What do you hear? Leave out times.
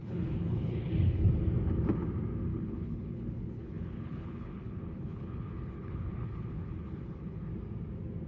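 Car driving on wet, slushy roads: a steady low rumble of tyres and engine heard from inside the car.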